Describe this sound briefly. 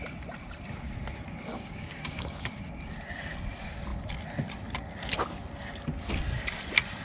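Water gurgling and lapping against a small boat, over a steady low rumble.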